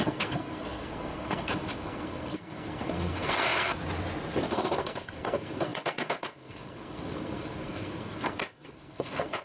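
Hand chisel paring sapele: light scraping cuts and small clicks, with one longer scraping stroke about three and a half seconds in and a sharper click near the end.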